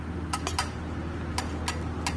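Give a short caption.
Wooden spatula knocking and scraping against a metal mixing bowl as boiled macaroni is tipped out into a glass bowl: scattered light clicks.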